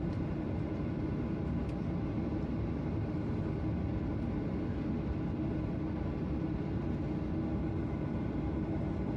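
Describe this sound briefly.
Boeing 737-800's CFM56 jet engines running steadily, heard inside the cabin as a constant noise with a hum of several steady tones.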